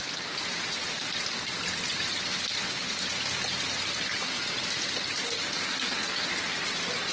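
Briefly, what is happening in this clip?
Steady rain falling on a street, pavement and lawn, an even hiss with many scattered closer drops ticking.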